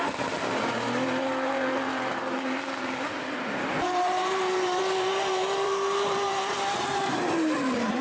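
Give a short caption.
Drift cars' engines revving up and down over and over as they slide, with tyres squealing and skidding.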